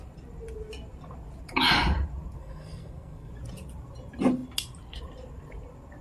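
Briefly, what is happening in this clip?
Close-miked wet eating sounds from hand-eating fish head curry: chewing with several short, loud wet smacks.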